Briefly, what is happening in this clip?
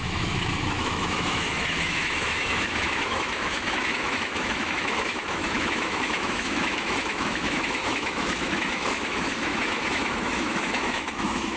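Diesel-electric locomotive hauling a passenger train past at close range.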